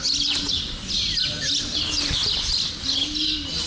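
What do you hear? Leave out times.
A chorus of small birds chirping constantly, with a dove cooing over and over in a low voice.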